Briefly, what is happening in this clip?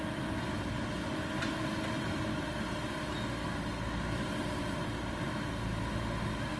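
JCB backhoe loader's diesel engine running steadily as the backhoe works.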